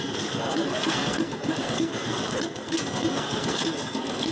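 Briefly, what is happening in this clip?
Small scale-model stationary gas engine running.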